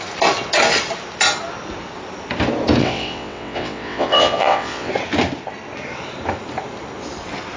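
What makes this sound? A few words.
ladle and pan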